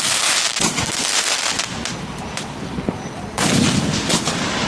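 Aerial fireworks bursting overhead: a sharp bang at the start followed by about a second and a half of crackling, another bang just under a second in, then two more loud bangs later, well under a second apart.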